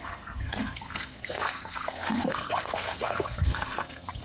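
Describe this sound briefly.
Small trickling and splashing of shallow water at the shore, with scattered little ticks.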